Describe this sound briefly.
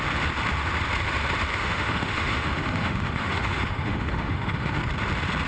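Freefall wind rushing and buffeting over a helmet-mounted camera's microphone, loud and steady.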